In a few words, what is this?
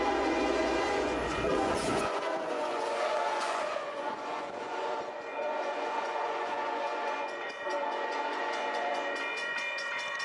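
train horn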